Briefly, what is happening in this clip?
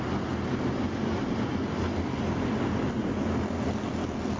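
Several small stock-style race cars running at racing speed around a tight indoor arena oval, their engines making a loud, steady din.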